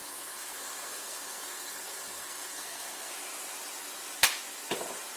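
Meat frying in a cast-iron skillet, a steady sizzle, with one sharp knock about four and a half seconds in and a lighter one half a second later.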